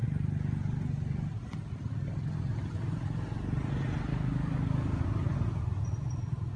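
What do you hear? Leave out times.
Low, steady engine rumble.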